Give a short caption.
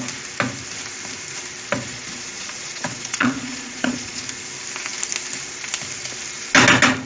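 Sliced onions sizzling in butter and oil in a nonstick frying pan, stirred with a wooden spoon that scrapes and clicks against the pan. Three sharp knocks stand out.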